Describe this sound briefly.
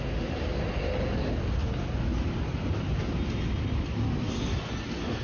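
Steady rumble of a vehicle in motion, with road traffic noise.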